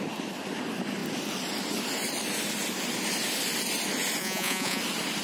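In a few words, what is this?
road traffic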